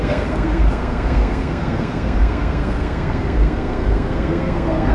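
Motor vehicles running and pulling away on a ferry's enclosed car deck, a steady low engine rumble over a constant background noise, with people's voices faint in the mix.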